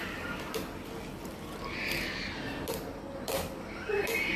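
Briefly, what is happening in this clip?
A wire mesh skimmer stirring fruit in a stainless steel pot of water.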